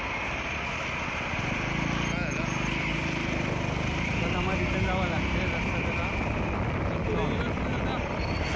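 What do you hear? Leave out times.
Steady wind and road noise from riding a motorcycle at speed, the rushing air loud on the microphone.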